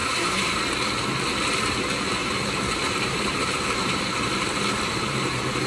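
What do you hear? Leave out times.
Countertop blender running steadily at high speed, puréeing tomatoes, onion, green pepper and water into a smooth sauce.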